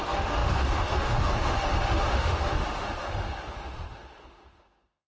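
A boat engine cranking on its starter motor and trying to fire without catching into a steady run. The sound fades out near the end.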